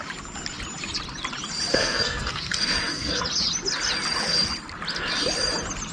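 River water trickling and lapping against the hull of a drift boat, a low steady wash.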